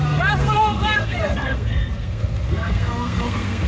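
Suzuki Jimny 4x4's engine running steadily at low speed as it crawls through a muddy rut, with a steady low tone that drops away about a second in. Voices call out over it.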